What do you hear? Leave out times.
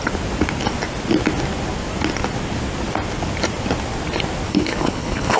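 Peanut M&M's crunched and chewed close to the microphone.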